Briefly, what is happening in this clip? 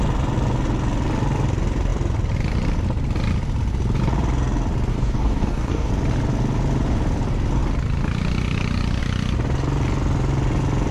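ATV engine running, its pitch rising and falling a few times as the throttle changes.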